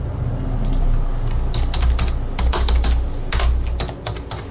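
Typing on a computer keyboard: irregular keystrokes, starting about a second in, as a word is typed.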